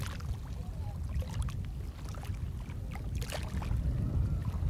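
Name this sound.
canoe paddling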